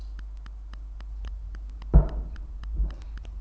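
Small plastic Lego pieces being handled, with light irregular clicks and a louder rustle a little over one and a half seconds in.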